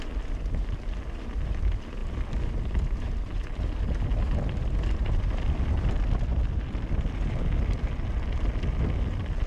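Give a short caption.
Wind buffeting a helmet-mounted camera's microphone as a mountain bike rides down a stony gravel trail, a steady low rumble with the crunch and rattle of tyres and bike over loose stones.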